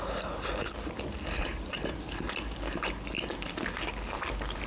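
Close-up eating sounds: a person biting and chewing grilled chicken, nibbling meat off a bone, with many irregular short mouth clicks.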